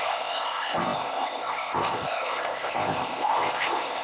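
Bowling alley din: three knocks about a second apart, the first the loudest, from balls and pins on the lanes, over a low murmur of voices.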